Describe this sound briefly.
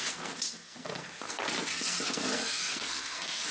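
Cardboard box and polystyrene foam packing rubbing, scraping and creaking as a boxed tower server is worked out of its carton, with many small crackles and knocks.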